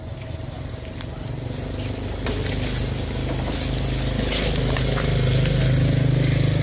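A motorcycle engine drawing near, its low, even hum growing steadily louder from about one and a half seconds in and loudest near the end.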